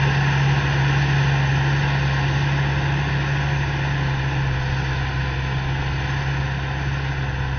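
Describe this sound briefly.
Massey Ferguson 4299 tractor's diesel engine running steadily under load as it pulls a 56-disc offset disc harrow through the soil, fading gradually as the tractor moves away.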